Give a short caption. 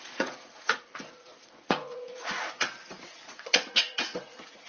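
Metal clinks and knocks as a VQ35DE upper intake manifold is set down and shuffled into place on the lower manifold. The knocks are irregular, and a few ring briefly.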